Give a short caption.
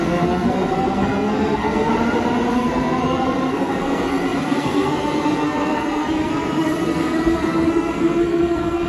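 New York City subway train accelerating away.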